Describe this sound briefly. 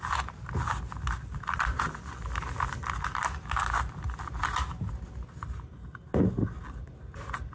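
A stickered 3x3 puzzle cube being turned by hand. The plastic layers click and scrape in quick, irregular runs with short pauses, and there are a few louder knocks.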